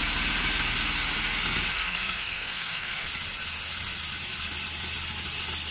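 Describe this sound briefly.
Small single-cylinder petrol engine driving a homemade band sawmill: it runs fast with the band wheels and blade spinning and a high hiss.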